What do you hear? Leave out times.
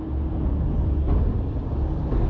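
Steady low rumble of motor traffic.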